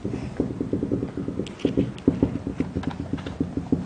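Quick run of soft taps and thumps, about ten a second, with a few sharper clicks partway through: a puppy's paws and claws scrabbling on a tiled floor and rug as it plays.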